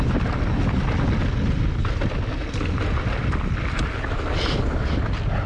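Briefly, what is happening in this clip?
Wind buffeting the camera microphone on a mountain bike descending a dirt trail, a steady low rumble with scattered clicks and rattles from the bike over the ground.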